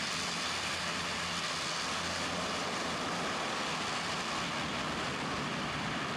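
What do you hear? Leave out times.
Dornier Do 228's twin TPE331 turboprop engines running steadily as the aircraft taxis, a loud, even engine and propeller sound with a low hum under it.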